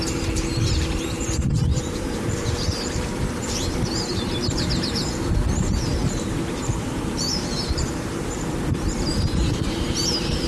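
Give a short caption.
Male hooded siskin singing a long, rambling run of high twittering chirps and trills, with a steady low hum underneath and a few low thumps.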